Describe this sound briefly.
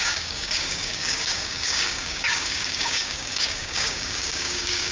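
Bacon frying in a small pan over a brass alcohol burner.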